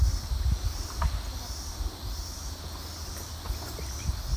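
Insect chorus, a steady high buzzing that gently swells and fades, over a low rumble.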